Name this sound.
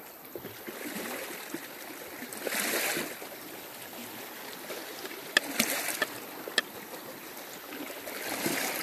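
ocean waves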